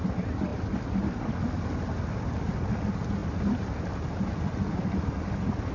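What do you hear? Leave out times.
ATV engine revving hard while its mud tires spin and churn through a deep mud hole, flinging a steady spray of mud and water. The engine's low throb pulses under the splashing.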